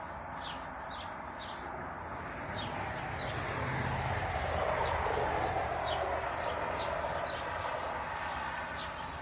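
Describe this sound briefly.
Steady hum of road traffic.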